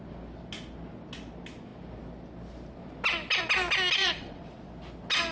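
A parrot (loro guayabero) squawking in two quick bursts of short calls, each falling in pitch: about five calls a little over three seconds in, then four more near the end. A few faint clicks come before the calls.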